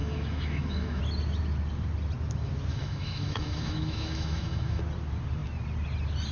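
A single crisp click of a wedge striking a golf ball on an open-faced chip shot, about halfway through, struck cleanly. Steady low background hum throughout.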